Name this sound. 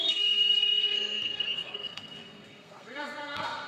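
signal tone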